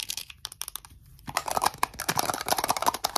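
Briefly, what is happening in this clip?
Short fingernails tapping and scratching fast on small cosmetic containers, a round black lid and a faceted glass perfume bottle with a metal collar.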